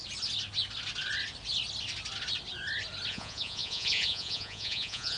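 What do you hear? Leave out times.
A busy chorus of small birds chirping: many short high chirps overlapping, with a few short sliding whistle notes.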